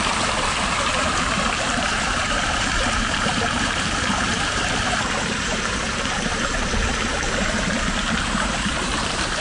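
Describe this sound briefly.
Running water splashing from garden fountains and water channels.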